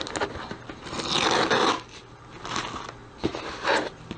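Fingers picking and scratching at packing tape on a cardboard box, with small crackles and clicks and one longer tearing rasp about a second in, then a few lighter scrapes.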